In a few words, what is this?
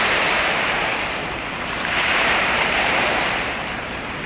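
waves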